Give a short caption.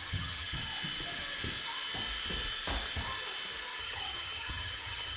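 Century UK Nano CX coaxial micro RC helicopter in flight: its small electric motors and twin rotors give a steady high whine and hiss.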